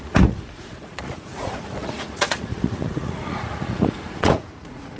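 Car rear door being opened and a passenger climbing out: a loud thump about half a second in, scattered clicks and rustling, then another loud thump near the end, the door being shut.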